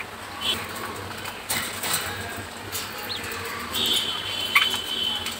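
Pet birds chirping and twittering in short high calls, with a longer stretch of twittering near the end and a few sharp clicks.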